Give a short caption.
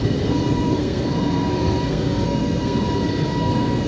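Steady cabin noise of an Airbus A320neo climbing after takeoff: the roar of its CFM LEAP-1A turbofan engines at climb thrust and the rushing air, with a steady high whine held over it.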